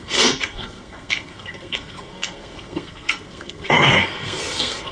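Close-miked eating sounds from sauced chicken wings: wet lip smacking and chewing clicks, with two louder, brief mouth sounds, one just after the start and one about four seconds in.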